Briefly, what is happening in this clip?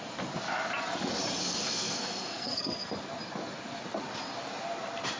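Ex-GWR 2-6-2 tank steam locomotive No 5542 running slowly over station pointwork, its wheels clanking over rail joints.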